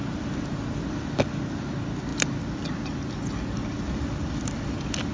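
Steady low background rumble, with two brief soft clicks about one and a half and two and a half seconds in.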